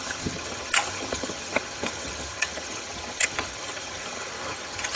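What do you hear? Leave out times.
Scattered sharp knocks and clicks of handling on a fishing boat, irregularly spaced over a faint outdoor hiss.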